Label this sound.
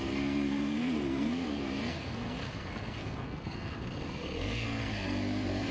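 dirt bike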